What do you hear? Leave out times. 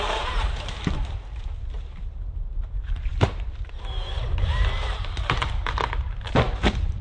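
Electric chainsaw cutting through fallen logs, its motor running steadily under load.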